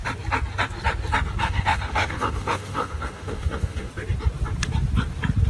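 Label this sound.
dog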